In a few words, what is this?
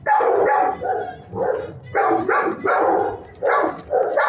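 dogs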